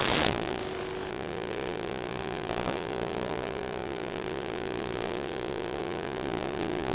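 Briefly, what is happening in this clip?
Steady constant-pitch hum from an FPV aircraft's onboard video-transmitter audio. It is broken by loud bursts of hissing static where the analog video link breaks up.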